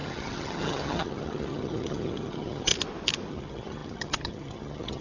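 Wind buffeting the microphone over waves washing against jetty rocks, with a dull thump about a second in and a few light clicks later on.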